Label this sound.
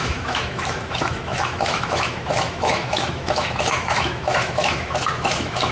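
dog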